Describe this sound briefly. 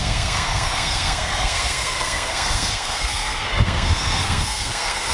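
Pressure washer rinsing car-wash foam off a car: a steady hiss of spray over a low motor rumble, with a faint wavering whine.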